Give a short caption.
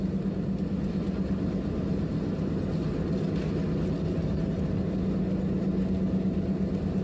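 Car driving at steady road speed, heard from inside its cabin: an even engine and tyre drone with a constant low hum.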